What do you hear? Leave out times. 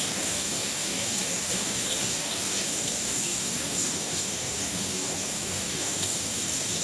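Steady outdoor background of insects droning at a high pitch over an even hiss, with scattered faint ticks.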